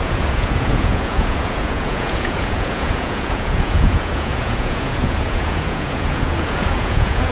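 Whitewater river rapids rushing and splashing around an inflatable raft, a steady noise, with a brief low thump about three and a half seconds in.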